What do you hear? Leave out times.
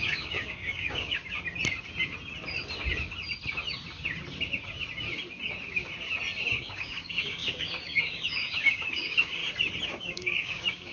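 A large flock of 12-day-old broiler chicks peeping without a break, countless short high cheeps overlapping into one steady chorus.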